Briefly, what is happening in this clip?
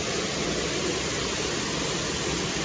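Mountain stream running over rocks: a steady, unbroken rush of water.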